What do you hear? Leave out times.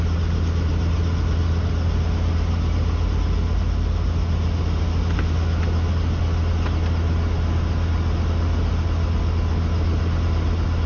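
Helicopter running steadily, a continuous low drone of rotor and engine that holds unchanged throughout.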